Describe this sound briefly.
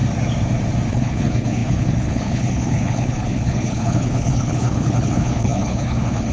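Emergency vehicle engines idling: a steady low hum that holds the same pitch throughout.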